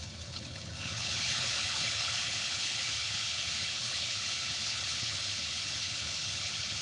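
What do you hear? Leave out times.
Pork spareribs sizzling steadily as they fry in oil in a wok.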